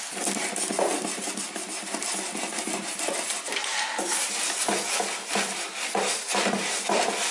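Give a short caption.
Irregular rubbing and scraping with scattered knocks as a clothes iron is pushed over freshly laid wood veneer to set the glue.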